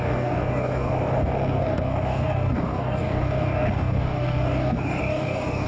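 Honda Nighthawk 250's air-cooled parallel-twin engine running steadily at a constant speed, with a few light knocks along the way.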